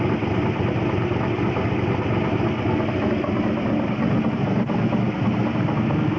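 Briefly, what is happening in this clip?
Cobra replica's engine idling steadily and loudly through its side exhaust pipes.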